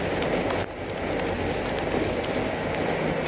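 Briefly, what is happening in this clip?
Ride noise inside a moving bus: engine and tyre noise running steadily, with small rattles and clicks through the cabin and a few brief dips in level.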